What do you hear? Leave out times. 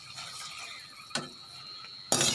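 Pappadams deep-frying in hot oil in an aluminium pan, with patches of louder sizzling, while a perforated steel skimmer scrapes and clinks against the pan in sharp clicks as they are stirred and lifted out.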